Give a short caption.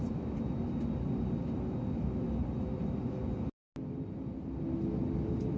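Steady cabin noise of an Airbus A321neo moving slowly on the ground: a loud, even rumble with a few steady hums.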